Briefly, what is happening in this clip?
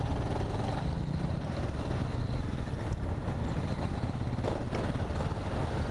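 Motorcycle engine running steadily at low speed, heard from the riding bike itself along with road noise.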